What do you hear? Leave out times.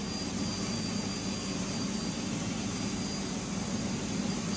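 Broken-wheat (dalia) machine with its shaking sieve running steadily.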